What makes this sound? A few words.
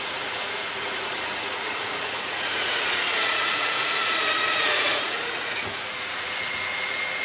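domino joiner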